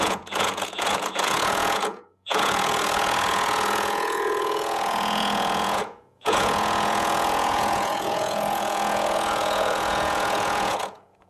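Cordless impact wrench hammering the pitman arm nut down onto the steering gearbox shaft: a few short stuttering bursts, then two long runs of several seconds each with a brief pause between.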